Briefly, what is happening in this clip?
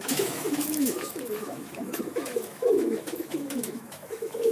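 A flock of domestic pigeons cooing, many low coos overlapping without a break, with a few short rustling noises among them.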